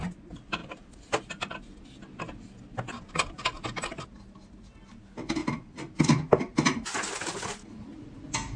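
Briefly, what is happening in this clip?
Irregular clicks, knocks and scrapes of metal parts being handled and fitted onto a steel air-compressor tank.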